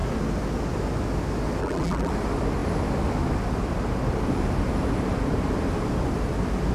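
Steady outdoor background rumble with a hiss over it, even throughout with no distinct events.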